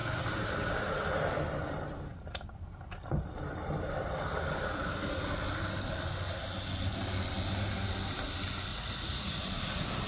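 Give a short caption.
Tiny electric motor of a Z-scale Union Pacific SD40-2 model locomotive whirring as it runs round the track.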